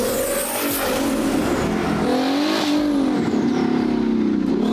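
Twin-turbocharged Ferrari F12's V12 engine revving hard, its pitch rising, dropping, rising again and falling away.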